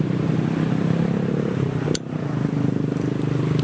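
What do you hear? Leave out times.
A steady low engine hum, like a motor vehicle running.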